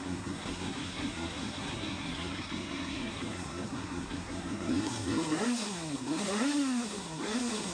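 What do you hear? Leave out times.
Kawasaki 250 cc four-cylinder sportbike engine, breathing through an aftermarket Shimura slip-on exhaust, idling steadily.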